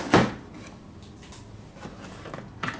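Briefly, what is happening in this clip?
Cardboard packaging being handled and opened: irregular taps, knocks, scrapes and rubbing as a box flap is pried up and a printed outer sleeve is slid off an inner cardboard box.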